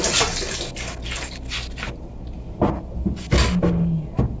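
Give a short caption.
Pots and kitchenware being moved and set down on the counter and stove: a string of irregular knocks and clatters.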